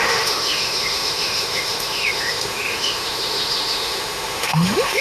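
A songbird trilling in the background: a fast run of short high notes for about two seconds, then a second, slightly lower trill, with scattered chirps over faint outdoor ambience. About five seconds in, a short louder sound with a quick rising tone.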